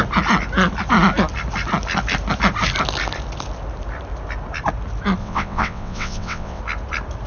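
A small flock of domestic ducks quacking as they walk, a quick run of short quacks in the first three seconds, then fewer and more spaced out.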